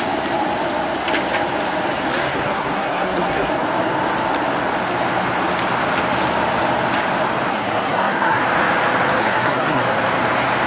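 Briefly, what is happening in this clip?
TTC Bombardier Flexity Outlook streetcar moving around a loop on curved track: a steady rumble of wheels and running gear.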